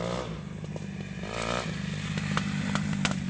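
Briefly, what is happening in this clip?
Kawasaki KX dirt bike engine revving up and down as it passes, dropping off as the bike rides away across the field.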